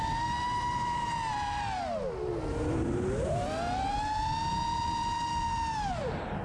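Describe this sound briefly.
Racing quadcopter's brushless motors whining, the pitch rising and falling with the throttle.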